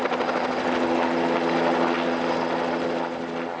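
Helicopter passing overhead: rapid rotor-blade chop over a steady droning tone. It grows louder toward the middle and fades a little near the end.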